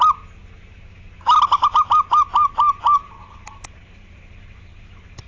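Zebra dove (perkutut) cooing: a quick burst of short coo notes at the start, then about a second and a half in a longer run of about nine notes that slows down and trails off.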